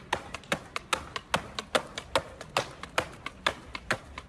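Skateboard clacking against concrete in quick succession, about five sharp clacks a second, as the skater works the board rapidly with his feet.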